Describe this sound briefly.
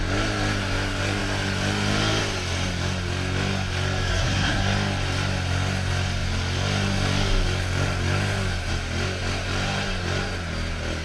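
Can-Am Outlander XMR ATV's V-twin engine running hard under load, its pitch rising and falling with the throttle as the quad pushes through deep swamp water, with continuous splashing and churning of water and mud.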